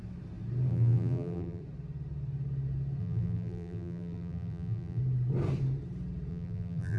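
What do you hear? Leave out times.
Dodge Charger SRT8's HEMI V8, fitted with aftermarket headers, running steadily with a deep, loud exhaust drone as the car drives slowly.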